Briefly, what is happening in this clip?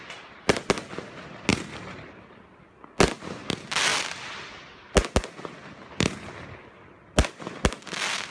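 Consumer fireworks cake firing.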